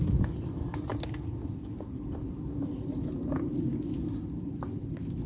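A small stone being dry-fitted by hand into a gap in a stone wall: scattered light clicks and scrapes of stone against stone. A low steady rumble runs underneath.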